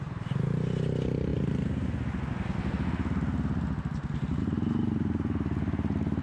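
Manual motorcycle engine running, its note rising and falling as it is revved: it eases off just before half a second in, picks up again, and rises once more about four and a half seconds in.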